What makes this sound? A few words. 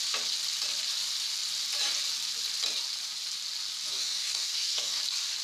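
frying pan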